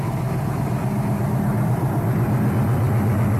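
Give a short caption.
WDM-3A diesel locomotive passing close.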